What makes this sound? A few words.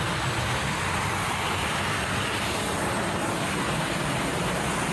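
tractor engine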